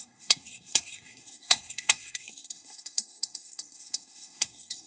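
Scattered sharp clicks and ticks, irregularly spaced, over a faint hiss, as air is pumped into a marine engine's blocked-off heat exchanger for a leak test. The hiss is air leaking past the cork plugging one side of the exchanger.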